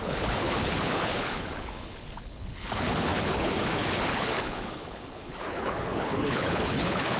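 Small sea waves breaking and washing up the beach right at the waterline, surging and drawing back about three times.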